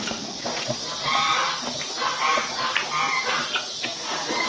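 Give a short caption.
Chickens clucking, with a few sharp knocks scattered through.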